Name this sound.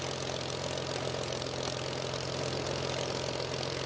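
aircraft engine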